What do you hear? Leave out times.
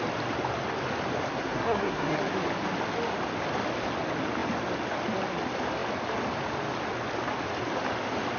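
Shallow river rushing over rocks in a riffle: a steady, even roar of running water.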